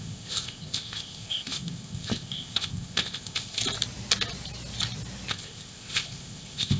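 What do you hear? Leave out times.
Footsteps crunching over grass and gravel, heard as irregular small crunches and crackles over a faint low hum.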